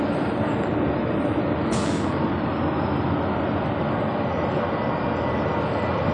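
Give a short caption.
Steady rumble of heavy industrial machinery running.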